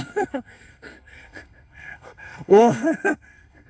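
Golfers' wordless exclamations of approval at a shot: a loud drawn-out "wow" trailing off at the start and another short vocal cry about three seconds in.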